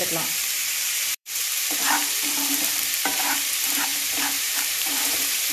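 Chopped vegetables frying in oil in a pan, a steady sizzle, with a spatula stirring and scraping through them. The sound breaks off briefly about one and a half seconds in.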